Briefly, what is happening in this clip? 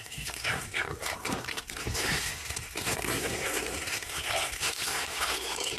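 Puppies whining in their den.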